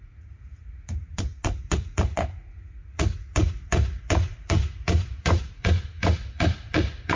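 Hammer blows on a log rail: a few light taps, then a steady run of about a dozen harder strikes at roughly three a second.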